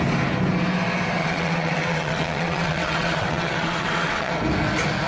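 Steady mechanical running of a gantry crane hoist lifting a large log slung on wire cables, with a single sharp click near the end.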